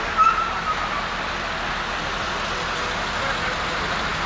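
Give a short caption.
Steady road and engine noise from traffic on a mountain road.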